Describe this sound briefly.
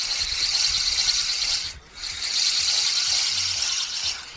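Fishing reel being cranked, a steady fine whir of the retrieve.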